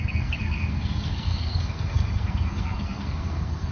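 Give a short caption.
Birds chirping and trilling in the trees, in quick repeated notes, over a steady low rumble on the microphone.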